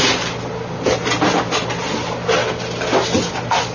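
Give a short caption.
Plastic packaging crinkling and a cardboard box being rummaged through, with a string of short rustles and light knocks.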